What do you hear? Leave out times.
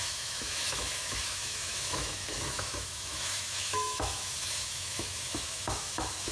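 Cauliflower and potato frying in oil in a metal pot with a steady sizzle, while a wooden spatula stirs and scrapes them, knocking against the pot. The knocks come scattered.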